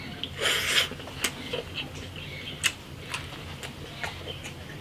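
A person eating: scattered wet smacking and clicking chewing sounds, with a short breathy rush about a second in.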